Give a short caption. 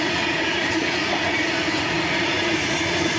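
Freight train of covered wagons rolling past close by: a steady, even rumble and rattle of wheels on rail, with a few held ringing tones over it.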